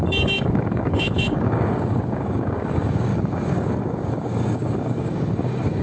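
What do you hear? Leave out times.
Motorcycle riding along.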